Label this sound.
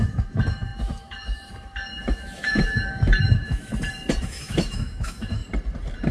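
commuter train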